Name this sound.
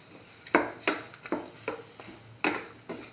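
spoon stirring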